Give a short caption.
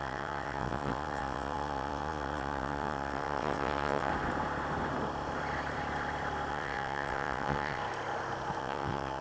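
A 2018 Yamaha Kodiak 450 ATV's single-cylinder engine runs at a steady speed while the quad is ridden along a sandy wash, with scattered knocks and rattles from the rough ground.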